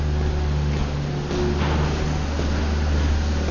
Biella BI, Italia - Biella Piazzo 1
short walk from my studio to piazza cisterna, then piazza cucco, back to piazza cisterna and back to the studio. Zoomq3hd